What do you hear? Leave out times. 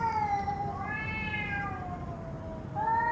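Cats yowling at each other in a face-off: long, wavering howls that rise and fall in pitch, in about five drawn-out bouts with short pauses between. This is the threatening caterwaul of two cats squaring up before a fight.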